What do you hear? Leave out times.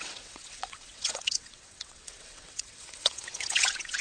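Shallow lake water splashing and trickling in short, irregular bursts as a hand-held pike is lowered into it and released among the reeds.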